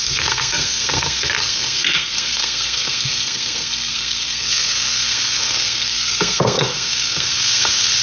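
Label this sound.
frying garlic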